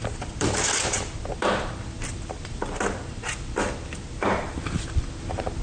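Small plastic accessory bag crinkling, with light taps and clicks of small items being laid out on a tabletop: scattered short sounds, most of them less than a second apart.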